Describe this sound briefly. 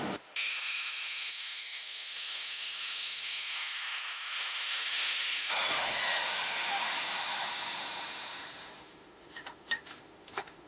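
Handheld circular saw ripping through a thick rough board in separate passes, the blade's whine sloping down as it winds down after a cut.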